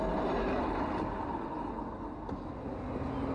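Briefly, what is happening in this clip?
Lxd2 narrow-gauge diesel locomotive passing overhead and moving away.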